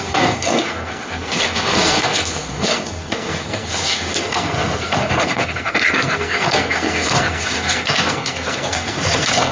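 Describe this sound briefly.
Clinks, rattles and knocks from a new Voltas Beko DT88 countertop dishwasher's door, stainless steel tub and wire racks being handled as packing material is pulled out.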